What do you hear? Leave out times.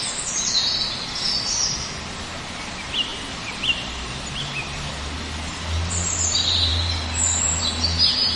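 Outdoor nature ambience: birds chirping and calling in scattered short phrases over a steady background hiss.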